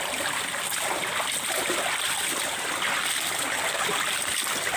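Water running and trickling in a small irrigation channel through a bamboo screen, with a few brief splashes. It flows freely because the intake is not yet choked with dry leaves.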